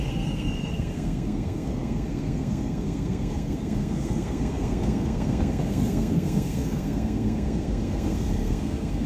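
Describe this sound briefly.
Freight train cars, covered and open hoppers, rolling past: a steady rumble of steel wheels on rail, with short high-pitched wheel squeals now and then.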